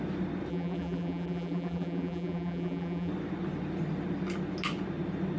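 Steady low mechanical hum, with one sharp click about four and a half seconds in.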